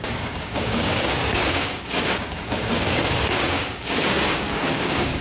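Rustling and handling noise, with two louder swishes about two and four seconds in.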